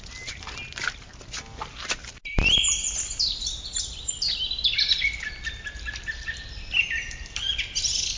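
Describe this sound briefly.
Moose hooves squelching and clicking in wet mud and puddles, with faint bird chirps.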